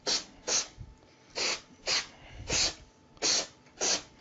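Aerosol cleaner can sprayed onto a circuit board in short hissing bursts, about eight quick squirts at uneven spacing.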